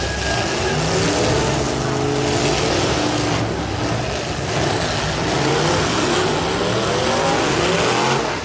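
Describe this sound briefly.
Several demolition derby cars' V8 engines running hard, revving up and down again and again in overlapping rises and falls of pitch as the cars push and ram each other.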